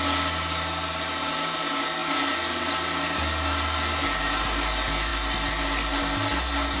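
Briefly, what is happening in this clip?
Wood lathe running while a gouge cuts the spinning spindle blank, a steady motor sound under the hiss of the cut.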